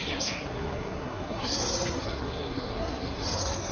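Tui calling: short, high chirping phrases repeating about every two seconds over a faint steady hiss.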